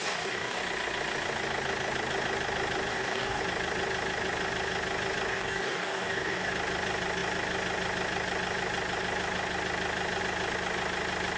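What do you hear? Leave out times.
Car engine starting.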